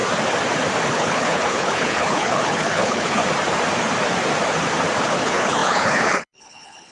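Swollen, muddy river rushing over rocks in rapids: a steady, even rush of water. It cuts off suddenly about six seconds in, leaving near silence with a faint high steady tone.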